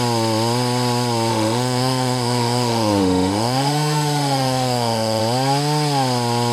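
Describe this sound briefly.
Light two-stroke gasoline chainsaw running at high speed, cutting horizontally along the grain of a log to slice off a board.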